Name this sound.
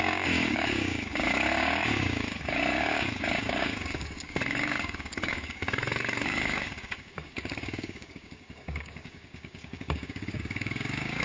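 dirt bike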